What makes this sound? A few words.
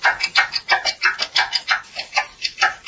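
engine hoist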